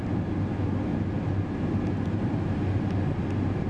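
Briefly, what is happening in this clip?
Steady low drone of a car driving at highway speed: engine, tyre and road noise.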